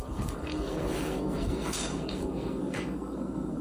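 Handling and movement noise from a phone being carried as someone gets up from bed in a dark room: a soft thump at the start, then a few light clicks and knocks over a low steady hum.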